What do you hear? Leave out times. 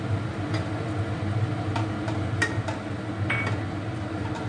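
A steady low kitchen hum runs under the sound of a curry cooking in a non-stick frying pan.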